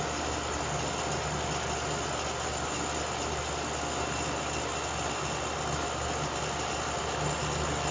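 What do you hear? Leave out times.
Nordyne air-conditioner condensing unit running during a pump-down, its compressor and condenser fan humming steadily with the liquid line shut, pulling the refrigerant into the condenser.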